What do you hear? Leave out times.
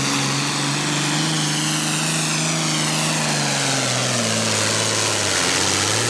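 Turbocharged diesel engine of a John Deere Super Farm pulling tractor running flat out under load as it drags a weight-transfer sled, with a high turbo whine sliding down in pitch.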